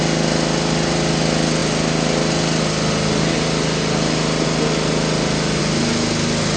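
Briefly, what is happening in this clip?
A steady, low machine hum with a constant pitch, like a small motor running.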